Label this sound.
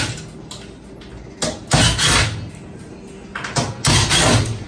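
cordless drill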